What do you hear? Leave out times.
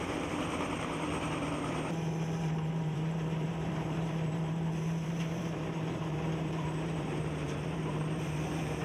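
Combine harvester at work in a rice field: its 220 hp turbo diesel engine and machinery run steadily under load with a constant low hum.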